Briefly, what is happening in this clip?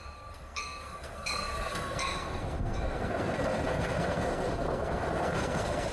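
A Metra commuter train passing close.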